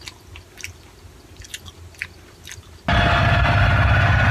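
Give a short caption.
Soft chewing and small mouth clicks of someone eating durian.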